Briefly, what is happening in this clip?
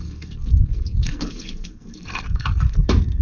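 Water splashing and dripping as drinking glasses are washed by hand in a plastic tray over a basin, with light knocks of glass against the tray.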